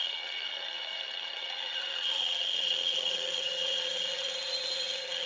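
Steady, machine-like noise drone with a mid-pitched hum and several high whistling tones.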